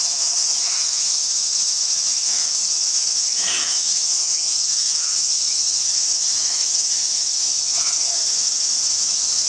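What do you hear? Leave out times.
A steady, high-pitched insect chorus drones throughout.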